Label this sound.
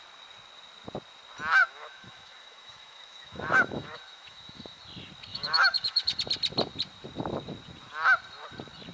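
goose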